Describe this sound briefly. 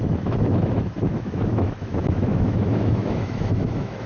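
City traffic and a bus engine running, heard from the upper deck of a sightseeing bus, with wind buffeting the microphone.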